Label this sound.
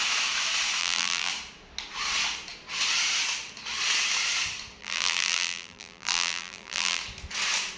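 RC toy car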